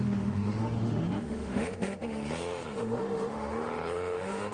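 Renault Clio R3 rally car's two-litre four-cylinder engine revving hard under acceleration, its pitch rising and falling several times, with sharp drops about two and three seconds in.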